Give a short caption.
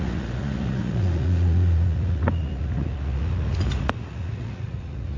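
Steel sockets and a long breaker bar clinking and clanking against a car's front wheel hub and studs as the CV axle nut is worked on. Scattered metallic knocks over a steady low rumble.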